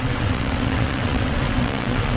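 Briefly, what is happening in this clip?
Electric fans running: a steady rush of air with a constant low hum.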